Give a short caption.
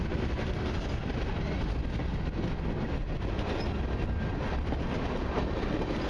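Freight train cars (covered hoppers and tank cars) rolling past at close range: a steady rumble of steel wheels on rail with rapid clickety-clack from the wheels.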